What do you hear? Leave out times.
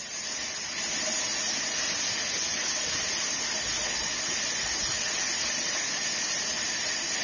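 Sawmill band saw running and cutting into a log.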